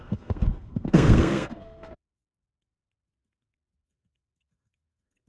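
A ridden horse's hoofbeats on arena footing, heard from the rider's helmet camera as uneven thuds and rustling, with a loud rush of noise about half a second in. The sound cuts off abruptly about one and a half seconds in and is followed by silence.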